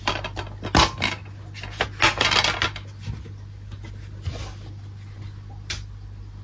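Clear plastic DVD keep case being handled and opened: a loud sharp plastic snap, a second snap about a second later followed by brief crackling, then a few lighter clicks.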